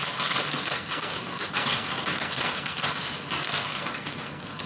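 Squid sautéing in oil in a frying pan over a gas flame, sizzling with dense, irregular crackles and pops that ease slightly toward the end.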